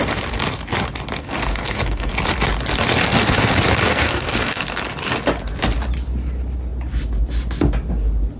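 Hands rummaging through a lot of costume jewelry: dense crinkling and rustling with small metallic clicks, loudest about three and a half seconds in, then thinning to a few scattered clicks.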